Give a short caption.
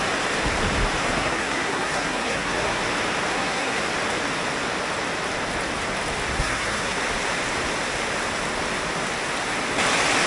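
Heavy rain downpour.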